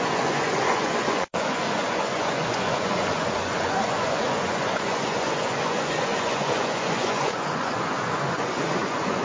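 River water rushing steadily over rocks, cut off for an instant about a second in.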